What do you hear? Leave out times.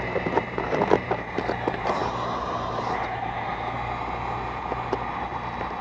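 3M 1080 gloss orange vinyl wrap film crackling and rubbing in short, irregular bursts as it is spread and pressed by hand around a car's side mirror, over a steady background hum.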